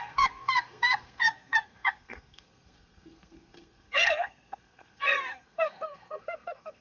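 A woman laughing hard: a quick run of high 'ha' bursts that trails off, and after a pause two longer whooping laughs and a fast string of short giggles.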